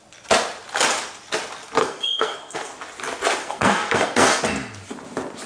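Clear plastic tackle trays being handled: a lid clicked shut, a tray set down on a table and another tray moved, making a string of sharp plastic clicks and knocks.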